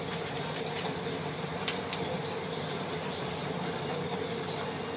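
Steady low mechanical hum, with two sharp clicks close together about two seconds in.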